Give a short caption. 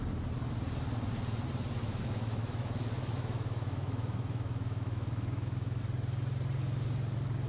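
ATV engine running steadily at an even, low pitch as the quad rides through mud and standing water, with water and mud splashing swelling in and out at times.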